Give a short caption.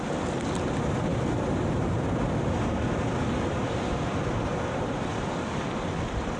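Sea waves washing up over wet sand and around rocks.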